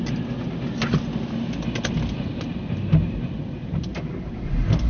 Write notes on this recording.
20 euro di benzina in una notte piovosa. ho appoggiato il mio Zoom H2N sulla pompa di benzina e poi ho fatto i 20 euro, purtroppo si sente il vento